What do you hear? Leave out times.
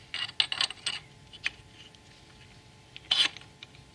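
Short clusters of light metallic clicks, clinks and scrapes as a new ATV clutch assembly is handled and slid onto the engine's shaft, locating over the cogwheel teeth.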